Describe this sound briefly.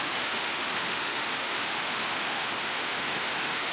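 Shallow river water rushing over flat bedrock and cascading into a round hole in the riverbed.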